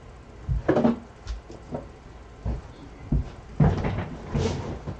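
Trading cards and their packaging being handled: scattered soft knocks and taps, with brief rustling about a second in and a longer stretch of rustling near the end.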